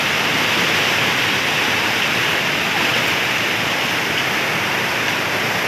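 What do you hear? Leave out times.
Mountain river rushing steadily, a constant even wash of water noise.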